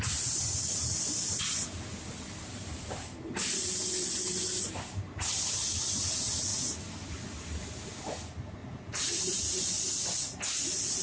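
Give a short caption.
Automatic spray painting machine's spray gun hissing as it sprays finish coat onto furniture parts, switching on and off. In the first part it runs in a few long, uneven bursts.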